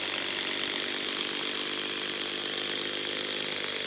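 Hilti SID 4-A22 cordless 1/4-inch hex impact driver hammering steadily under load, driving an 8-inch lag screw down into a log stump.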